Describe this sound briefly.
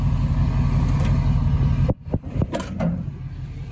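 Refreshed 5.3 Vortec LS V8 with headers and Flowmaster dual exhaust idling with a steady low rumble.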